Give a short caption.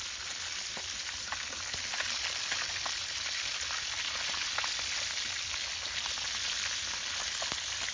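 Fish frying in hot oil: a steady sizzle with scattered crackles and spits.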